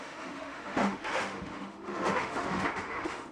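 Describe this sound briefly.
Water and live crabs pouring out of a plastic bucket into a stainless steel kitchen sink.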